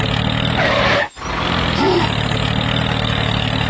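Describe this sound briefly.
Tractor engine running steadily.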